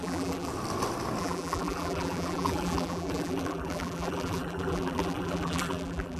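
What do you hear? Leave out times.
Steady, rumbling background noise of a large stone-walled building lobby.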